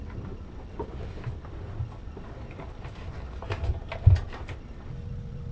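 Handling noise from hands working with wiring and gear at a boat's switch panel: scattered light clicks and taps, with a couple of louder knocks about four to four and a half seconds in.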